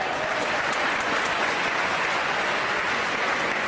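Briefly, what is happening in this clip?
Applause: many people clapping steadily and continuously.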